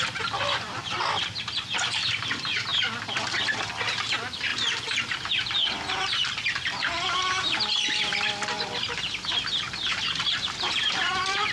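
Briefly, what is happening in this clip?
Flock of young free-range native chickens clucking and calling as they crowd in to feed.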